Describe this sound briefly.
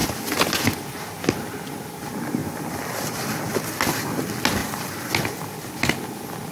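Hiker climbing on foot through deep snow with trekking poles.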